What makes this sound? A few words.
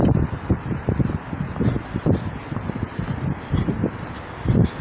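wind noise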